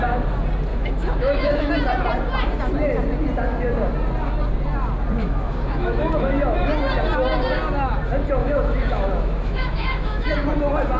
Protest, University students gathered to protest the government
Binaural recordings
Zhongzheng District, Zhènjiāng Street, 5號3樓, 20 March